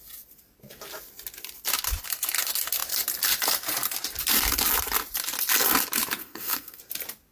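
Trading card pack wrapper being torn open and crinkled by hand. A run of crackling starts about a third of the way in, swells twice, and stops near the end.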